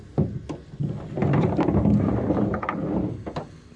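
A rope cargo net with a plastic tensioner and metal snap hooks being picked up and handled: a few sharp clicks, then about two seconds of rattling and rustling as the hardware and rope knock together.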